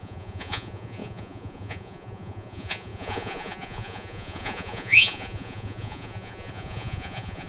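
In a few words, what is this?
dove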